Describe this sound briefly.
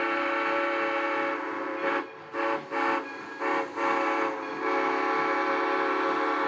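Steam locomotive's chime whistle blowing loudly, several tones sounding together as one chord, in a crossing-style pattern. It gives a short blast.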